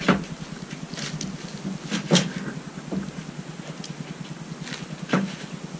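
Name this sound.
drill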